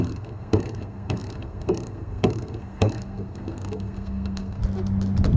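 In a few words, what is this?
torque wrench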